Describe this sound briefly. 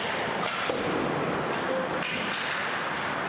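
Ice hockey play in a rink: skates scraping on the ice.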